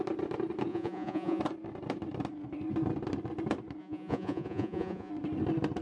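Third-generation Toyota Supra Turbo revved onto its two-step launch limiter. The revs climb at the start and then hold at one steady pitch while the exhaust crackles and pops in a rapid, uneven stream.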